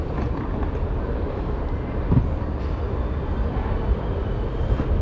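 Supermarket ambience: a steady low rumble with one brief thump a little under two and a half seconds in.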